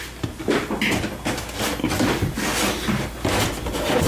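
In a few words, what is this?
cardboard box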